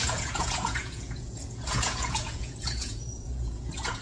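Water splashing and dripping in a kitchen sink as fresh mint sprigs are rinsed, coming and going with a couple of brief pauses.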